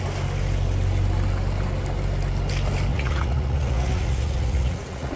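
Fishing boat's engine running steadily, with wind and choppy sea washing around the hull. The engine hum briefly drops about four and a half seconds in.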